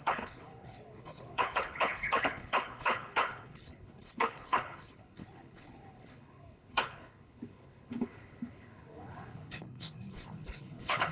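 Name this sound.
squirrel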